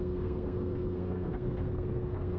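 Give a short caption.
A boat's outboard motor running at a steady speed, one unchanging hum over a low rumble, with wind buffeting the microphone.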